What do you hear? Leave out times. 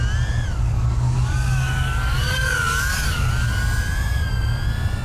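Brushless motors of a tiny 75 mm FPV whoop drone whining, the pitch swooping up and down with throttle as it flies a power loop.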